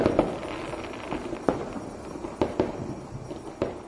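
Firecrackers going off: scattered sharp pops at uneven intervals.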